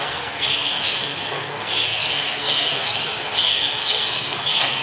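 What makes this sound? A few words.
animal chirping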